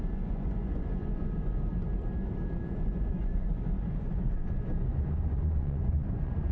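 Electric Citroën 2CV prototype driving along in fourth gear: steady road and wind rush through the open-roofed cabin, with a faint steady whine from the drivetrain and no engine note. The low rumble grows heavier near the end.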